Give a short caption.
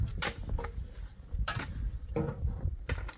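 Scattered sharp knocks and clinks of stones, blocks and hand tools being handled while a low block-and-stone wall is built, about six or seven in all.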